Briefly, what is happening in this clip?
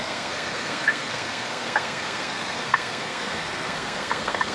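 Slap Virje waterfall: water falling steadily in several streams over rock into a pool, a continuous even rush.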